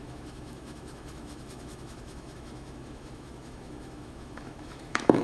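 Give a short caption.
Low steady room hum.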